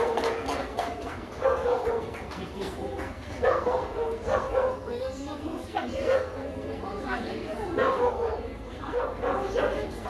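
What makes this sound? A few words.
dog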